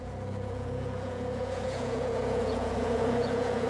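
A steady buzzing drone of several held tones that slowly grows louder.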